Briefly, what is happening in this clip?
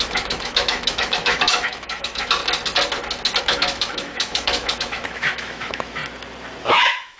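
A pet dog barking at a squirrel.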